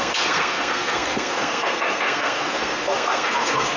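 A trained bed bug detection dog searching a room, sniffing and moving about quietly, with scattered light clicks and taps.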